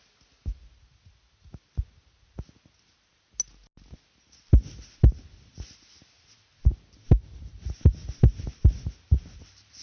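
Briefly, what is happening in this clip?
Fingertip taps and thumps on a phone's touchscreen, picked up through the phone's own microphone while drawing: irregular dull knocks, some single and some in quick runs of three or four, with a faint scratchy hiss between them.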